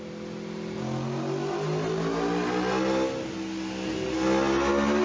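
Aprilia RSV4 RR V4 engine with an Akrapovič exhaust and no catalytic converter, revving hard under load on a braked dynamometer. The pitch climbs, dips briefly about three seconds in, then climbs again as the level builds.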